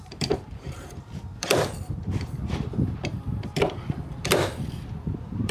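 Slide-hammer dent puller yanking on a glue tab stuck to a car's sill: about seven sharp knocks, roughly one a second, each ringing briefly, as the weight hits its stop to pull the dent out.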